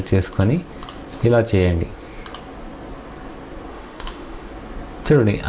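A few isolated sharp clicks from operating a computer, scattered through a pause between short bits of speech.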